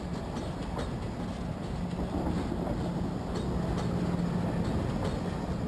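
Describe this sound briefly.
Passenger train cars rolling past at close range, their wheels clattering steadily on the rails.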